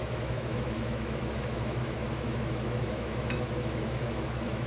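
Steady mechanical hum of a running kitchen appliance, with several low steady tones. Under it a plastic rice paddle stirs rice stuffing in a glass bowl, with one light tick about three and a half seconds in.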